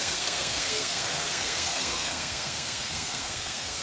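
Waterfall pouring down onto bathers standing beneath it: a steady, dense rush of falling and splashing water.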